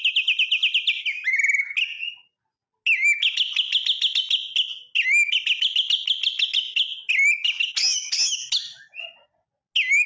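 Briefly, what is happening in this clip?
White-rumped shama (murai batu) singing loudly: phrase after phrase of fast repeated notes and trills, with short pauses between, ending in one long, steady whistled note.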